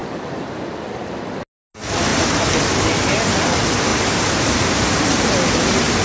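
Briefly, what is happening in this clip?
A steady outdoor rush of wind and flowing floodwater.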